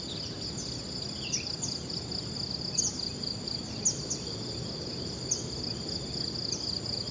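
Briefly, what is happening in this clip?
Steady, high-pitched, pulsing chorus of insects such as crickets or cicadas, with short clusters of bird chirps breaking in several times.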